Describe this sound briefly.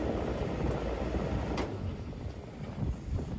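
Low, uneven rumble aboard a sailing boat motoring slowly through a marina: the engine with wind buffeting the microphone.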